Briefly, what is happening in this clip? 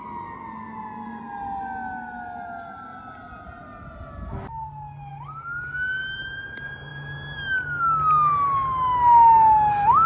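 Fire engine siren wailing and falling slowly in pitch as the truck moves off.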